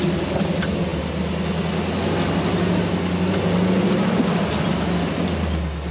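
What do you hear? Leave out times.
Offroad tow truck's engine running at low speed, its note rising and falling as it crawls over rough rock, with scattered knocks from the tyres and chassis.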